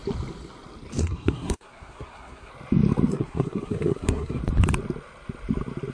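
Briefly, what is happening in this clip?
Pool water heard from underwater: muffled sloshing, bubbling and splashing from a child swimming and kicking past, coming in uneven bursts with scattered clicks.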